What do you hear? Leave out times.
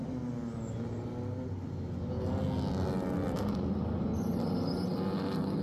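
A pack of historic Jaguar E-type race cars with straight-six engines running hard.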